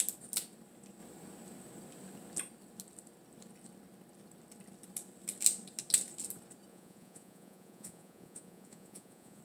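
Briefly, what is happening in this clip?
Close-up eating sounds of blue crab being picked apart by hand and eaten.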